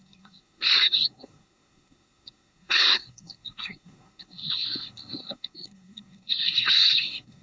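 A person breathing close to the microphone: four short breathy puffs of hiss, roughly two seconds apart, over a faint steady low hum.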